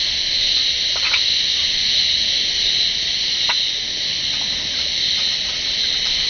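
Bone-in sausages sizzling on a grill grate over a wood fire, a steady high hiss with a couple of short pops from the burning wood.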